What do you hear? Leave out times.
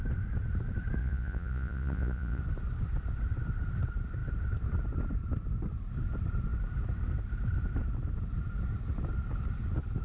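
Honda CRF1100L Africa Twin's parallel-twin engine running while under way, mixed with heavy wind rumble on the microphone.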